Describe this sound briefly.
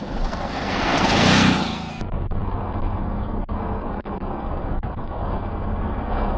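Ducati DesertX's 937 cc L-twin engine revving hard up and down in several quick bursts, with steadier running between them. Later it runs steadily under a scatter of light clicks and clatter.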